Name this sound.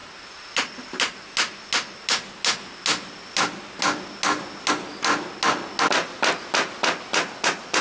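hammer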